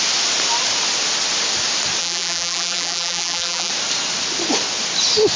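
Steady rushing hiss of wind through the surrounding foliage, with a couple of brief voice-like sounds near the end.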